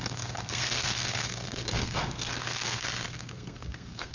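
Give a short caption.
Crinkling, rustling handling noise.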